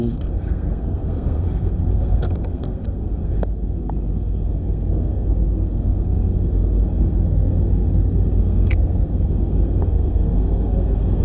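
A steady low rumble throughout, with a couple of faint clicks about three and a half and nine seconds in; a man's voice trails off at the start.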